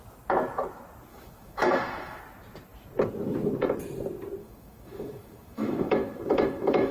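Metal clicks, knocks and scrapes of a MacDon draper header's reel cam being worked with a multi-tool as the lock pin is pulled and the cam is turned to position four. A sharp clank with a ringing tail about one and a half seconds in is the loudest sound, and a quicker run of clicks comes near the end.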